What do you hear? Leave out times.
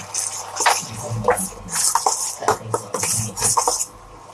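Flat metal spatula stirring and scraping a sauce thickened with cornflour in a steel pan: repeated sharp clicks and scrapes of metal on metal, with wet squelching from the sauce.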